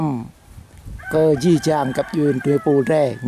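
A rooster crowing behind a man's speech, one drawn-out crow starting about a second in.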